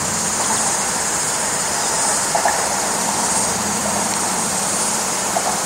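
Steady high-pitched insect chorus, swelling slightly now and then.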